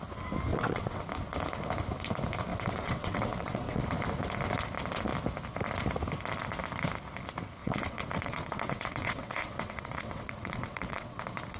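Small pile of dry brush and twigs burning in open flames, crackling with many quick, irregular snaps and pops.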